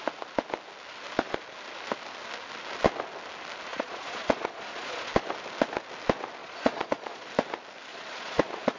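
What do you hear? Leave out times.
Fireworks display: a fast, irregular string of sharp bangs from bursting shells over a steady crackle.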